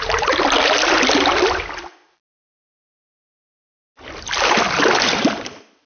Slow Quiet Water Ripples (remix of 338345)
Quiet, slow, gentle ripples of water reminiscent of a very quiet pond or lake. Noise-free.